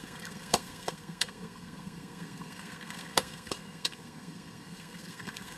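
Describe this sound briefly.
Hydraulic ram pump cycling.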